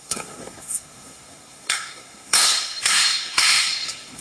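Short sledgehammer striking a metal exhaust insert on a wooden block. Four ringing blows come about half a second apart, starting a little past one and a half seconds in. The blows are stretching the insert out to fit a filler tube.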